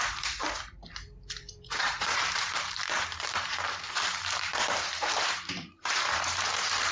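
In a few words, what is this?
bubble wrap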